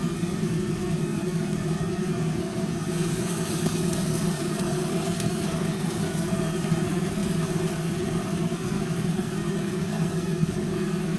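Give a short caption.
A steady mechanical hum from a small motor running, with a few brief clicks and clatters over it.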